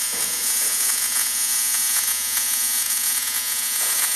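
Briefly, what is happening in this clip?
TIG welding arc buzzing steadily with a hiss, in two long welds.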